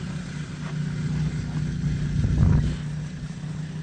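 A steady low engine hum, like a vehicle idling. About two and a half seconds in comes a louder stretch of rubbing and handling as a gloved hand presses the headlight bulb's rubber cover into place.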